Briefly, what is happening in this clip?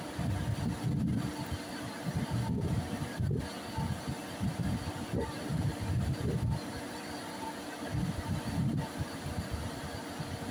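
Wind buffeting the microphone in irregular gusts over a steady low hum of ship machinery.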